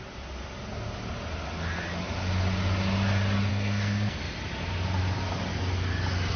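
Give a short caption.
Mercedes cars, vintage and sports models, driving past one after another, their engines running at low revs, with the pitch shifting as each car goes by.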